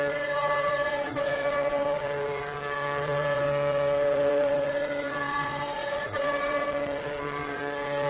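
CNC router spindle whining steadily as the bit carves MDF, with a dust-extractor vacuum running; the pitch mix shifts every second or so as the cut changes direction. The sound dips sharply twice, about five seconds apart.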